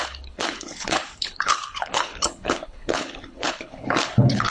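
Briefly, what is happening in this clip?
Close-miked eating of a soft bun topped with passion fruit pulp.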